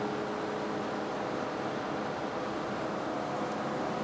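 2017 Chrysler Pacifica's 3.6-litre V6 growling steadily inside the cabin under hard acceleration, over road noise. The adaptive cruise control has dropped down two gears to hurry back up to its set highway speed.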